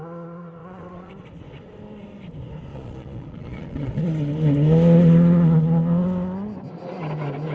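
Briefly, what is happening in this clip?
Škoda Fabia Rally2 cars at full attack on a gravel stage. The engines rev up and drop back repeatedly through gear changes and lifts, over several separate passes.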